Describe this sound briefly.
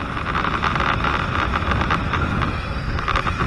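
Zip-line trolley pulleys running fast along the steel cable with a steady whine, under heavy low wind rumble on the helmet camera's microphone.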